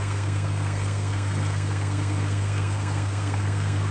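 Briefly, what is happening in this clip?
Saltwater aquarium's water circulation: a steady trickle and splash of moving water over a constant low hum from the tank's pump.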